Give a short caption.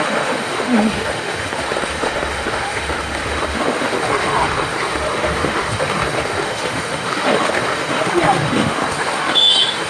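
Steady hiss of rain falling on open umbrellas and wet pavement.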